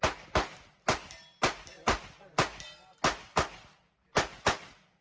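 Replica M1862 .58-calibre Gatling gun firing as its crank is turned by hand: about ten sharp shots at roughly two a second, in uneven pairs with short pauses, each with a brief ringing tail, stopping shortly before the end.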